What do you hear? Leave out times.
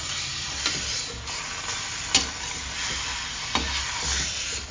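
Yogurt-marinated chicken sizzling as it fries in a stainless-steel pan of onions and tomatoes, while a steel spatula stirs it, scraping and clacking against the pan.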